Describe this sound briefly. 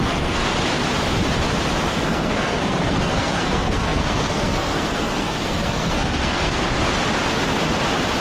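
Waterfall rushing down over a rocky cascade, a steady roar of falling water.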